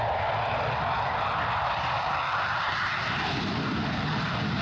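F-16 fighter jet taking off with its afterburner lit: loud, steady jet engine noise with a deep rumble underneath and a hiss that rises slightly in pitch toward the middle.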